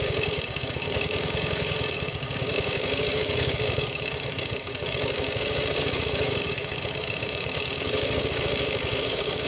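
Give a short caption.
Longarm quilting machine running steadily, its motor humming and its needle stitching through the quilt layers, the level rising and falling a little as the machine is guided.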